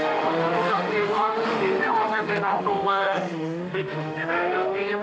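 Several folkrace cars' engines revving hard together, each rising in pitch through a gear and dropping back as it shifts.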